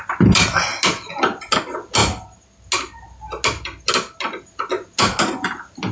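Screwdriver tightening the mounting screw of a gas stove burner valve: about twenty sharp metal clicks at an uneven pace as the tip works in the screw head.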